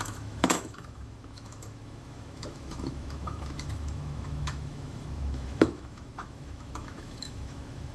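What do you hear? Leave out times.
Scattered small metal clicks and taps from a Kodak Retina IIIS camera body and its tools being handled while the film advance is removed.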